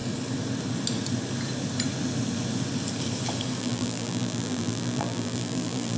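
Diced onions sizzling in oil in a stainless steel pan, with a spoon stirring them and a few faint light taps against the pan.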